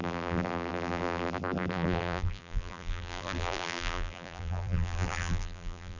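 Rushing river water and wind on the microphone from a kayak in a riffle, which drops off suddenly about two and a half seconds in. Then a kayak paddle dips and splashes twice, and there is a single sharp knock near the end.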